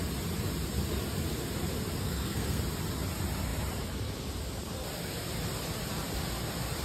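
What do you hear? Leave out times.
Tibumana Waterfall crashing into its plunge pool: a steady, unbroken rush of falling water.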